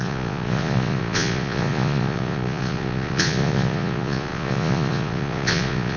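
Loaded barbell being lowered, its plates clinking on the sleeves in short sharp clicks about every two seconds, over a low steady hum.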